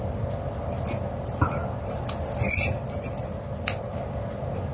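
Flat plastic craft wire crinkling and clicking against a woven plastic-wire holder as its loose ends are worked into the weave. The sound is faint and intermittent, with a louder crinkly burst a little before the middle and a single sharp click about a second later.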